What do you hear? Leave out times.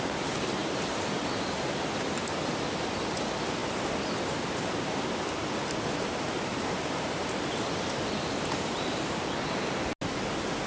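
Steady, even rush of water noise outdoors, with a few sharp ticks scattered through it.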